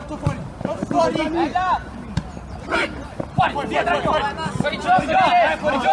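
A football kicked hard once, about half a second in, with a few lighter knocks of the ball later, amid shouts from players and spectators that grow louder near the end.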